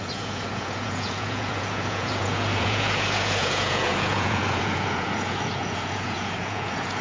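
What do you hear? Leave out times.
Road traffic.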